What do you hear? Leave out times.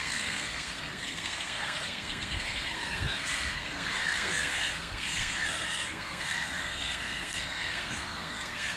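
A black-headed gull colony calling: a dense chorus of many overlapping calls, steady in level.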